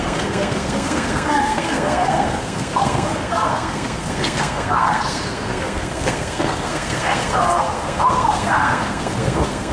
Train station - ambiance - quiet french walla - line for tickets
Early morning in a train station.
Waiting in a line for sanning tickets and access the train platform.
French walla.
people, scan, ambiance, walla, crowd, train, city, atmosphere, field-recording, departure, station, platform, ambient, rail, french, ambience